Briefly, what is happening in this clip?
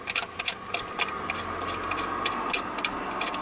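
Socket ratchet clicking in quick, irregular strokes as a 14 mm seat-mount bolt is backed out.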